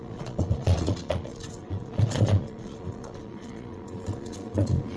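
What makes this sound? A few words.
cat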